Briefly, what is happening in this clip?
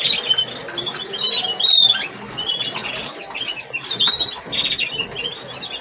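Canary nestlings begging with rapid, high-pitched cheeping as they are fed by syringe.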